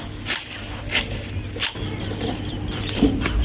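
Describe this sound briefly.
Manual hedge shears snipping through creeper leaves and thin twigs.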